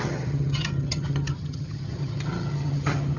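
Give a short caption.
Clicks and knocks of an aluminium cooking pot being handled as boiled cassava suman are taken out, over a steady low engine-like hum.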